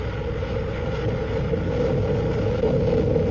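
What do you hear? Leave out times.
Hurricane Irma's winds blowing against a live camera's microphone.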